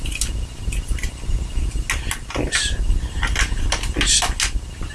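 Plastic Lego bricks clicking and knocking as a Lego magazine is worked into the receiver of a Lego gun: a loose string of sharp clicks.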